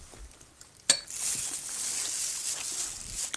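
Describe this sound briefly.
Thin plastic bag rustling and crinkling in two stretches as a ceramic wax warmer and its wax are handled on it, with three sharp clicks or knocks.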